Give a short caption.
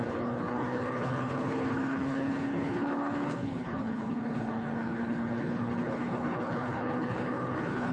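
Honda Civic Si's 2.0-litre i-VTEC four-cylinder engine under full-throttle acceleration, heard from inside the cabin. The engine note climbs steadily, with two upshifts.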